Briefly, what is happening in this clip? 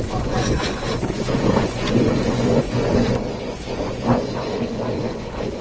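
Low, steady road and engine noise of a car climbing a mountain road, heard inside the cabin, with a few faint ticks.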